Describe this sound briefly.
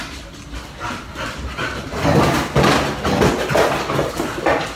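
A puppy playing with an empty cardboard cereal box: irregular rustling, scraping and knocks of the box.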